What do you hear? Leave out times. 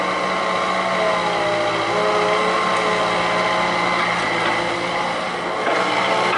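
Hitachi EX120 hydraulic excavator's diesel engine running steadily under working load, its pitch dipping and recovering several times as the hydraulics work the boom and bucket.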